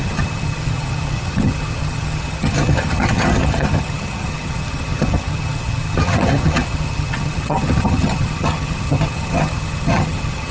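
Charcoal briquettes clinking and knocking as they are moved and set into place under a cast iron camp oven, in irregular clusters of light clicks over a low rumble.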